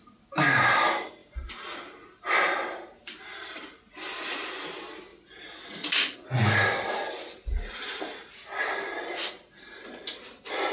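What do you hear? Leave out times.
A man breathing hard through a set of press-ups.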